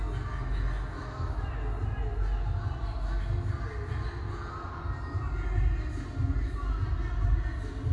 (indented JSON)
{
  "title": "Zhongzheng Dist., Taipei City - Mix",
  "date": "2013-10-10 11:57:00",
  "description": "The sound of the nearby protest gatherings, Cries of protest, Birdsong, Binaural recordings, Sony PCM D50 + Soundman OKM II",
  "latitude": "25.04",
  "longitude": "121.52",
  "altitude": "17",
  "timezone": "Asia/Taipei"
}